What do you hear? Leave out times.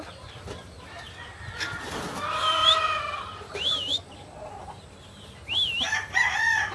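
Sulphur-crested cockatoo vocalising: a run of chattering, voice-like calls broken by short high chirps that rise and drop, several times over, with brief pauses between phrases.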